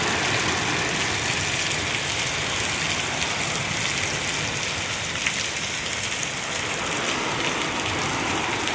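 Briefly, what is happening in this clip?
Torrential rain pouring down in gusting wind during a severe thunderstorm: a steady, loud rush of rain that swells a little now and then.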